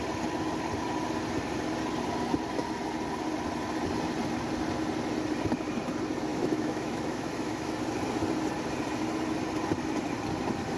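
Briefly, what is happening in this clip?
The motorcycle engine of a motorodillo, a home-built rail car running on rollers, pulling steadily as the car rolls along the railway track, with light clatter from the rails.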